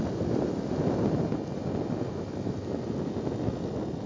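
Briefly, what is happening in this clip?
Steady noise of a motorcycle under way: wind rushing over the microphone mixed with engine and road noise.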